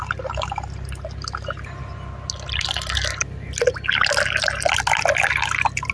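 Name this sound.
liquid pouring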